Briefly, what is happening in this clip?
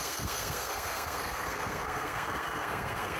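Mountain bike rolling along a paved road: tyre noise and wind rumbling on the microphone.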